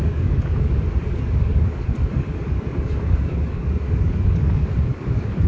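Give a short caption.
Steady low rumble from inside a vehicle rolling across a concrete airport apron: its running engine and tyre noise.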